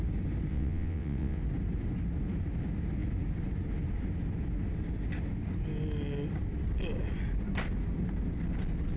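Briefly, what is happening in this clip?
Cabin noise of an Airbus A320-family airliner landing: a loud, steady low roar of engines and rushing air.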